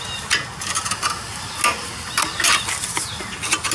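Screwdriver prying at the metal spring clip on a rear brake caliper to pop it off: scattered metallic clicks and scrapes, the loudest about two seconds in.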